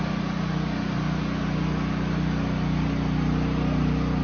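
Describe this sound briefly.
Portable generator's single-cylinder engine, running on biogas, running steadily under load from a fan and a lamp.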